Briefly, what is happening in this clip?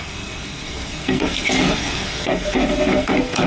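Onion, tomato, ginger and garlic paste sizzling quietly in oil in a metal kadai.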